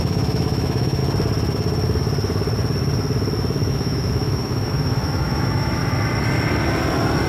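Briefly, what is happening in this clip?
Motor vehicle engines passing.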